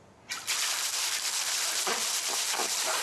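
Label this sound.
drone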